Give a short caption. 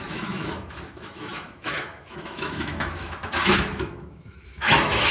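Metal scribe scratching along the painted steel skin of a garage door, tracing the inside edge of a letterbox.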